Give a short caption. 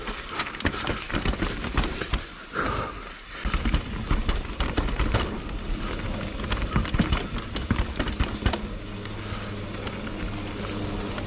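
Mountain bike running fast down a rough dirt trail: tyres rumbling over dirt and rocks, chain and frame clattering at every bump, with wind noise.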